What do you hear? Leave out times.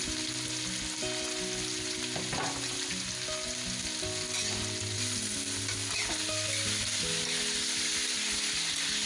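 Chopped onion and garlic sizzling in oil in a wok.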